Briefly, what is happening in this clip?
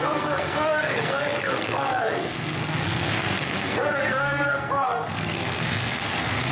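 Several full-size demolition derby cars' engines running hard together, with repeated revs rising and falling in pitch as the cars push and ram on the dirt arena.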